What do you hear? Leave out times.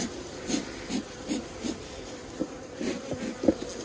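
Honeybees humming steadily around an open hive.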